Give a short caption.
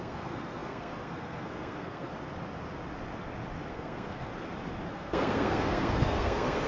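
River water rushing over rocky riffles, a steady noise.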